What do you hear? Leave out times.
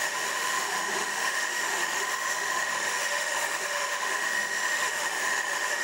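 A 24-inch Värnamo metal shaper running, its ram stroking back and forth as the cutting tool planes the face of a grinder tool rest.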